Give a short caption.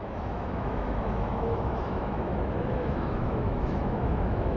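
Highway traffic going by, a steady road noise with a low rumble that swells as vehicles pass one after another.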